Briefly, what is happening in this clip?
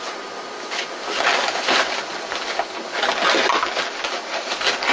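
Four-week-old German Shepherd puppies scuffling at play.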